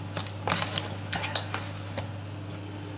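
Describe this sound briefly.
A fork stirring and lifting wet sauerkraut in a plastic bucket.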